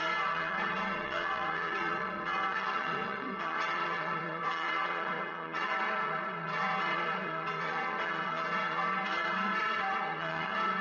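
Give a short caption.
Full peal of four church bells tuned e' g' a' c'', all ringing together.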